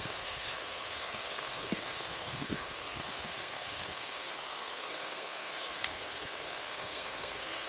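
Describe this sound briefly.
Insect chorus trilling steadily: a dense, high, rapidly pulsing buzz.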